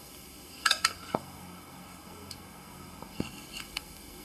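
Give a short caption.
A metal spoon clinking against a glass jar while grapefruit flesh is spooned in.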